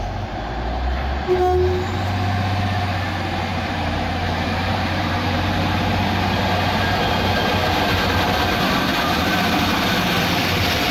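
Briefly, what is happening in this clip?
Class 153 Sprinter diesel railcar with an underfloor Cummins engine, pulling away and coming past at close range.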